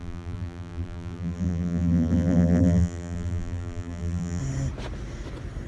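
Sleeping boxer dog snoring: a loud rasping snore about one and a half seconds in that cuts off suddenly, then a softer, shorter one about a second later.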